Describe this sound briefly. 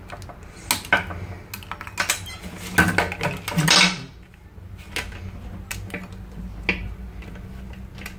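Small clicks and clatters of a hex driver and tiny screws against a quadcopter's carbon-fibre frame as one arm is taken apart.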